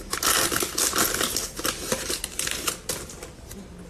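Plastic foil wrapper of a trading-card pack crinkling and tearing as it is ripped open by hand: a quick run of crackles that thins out and stops about two and a half seconds in.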